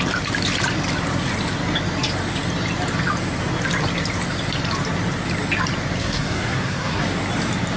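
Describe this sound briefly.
Hands washing a slab of raw pork in a metal basin of water.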